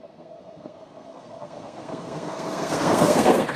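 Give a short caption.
Electric off-road race car with twin 9-inch DC motors driving past at speed on a dirt track.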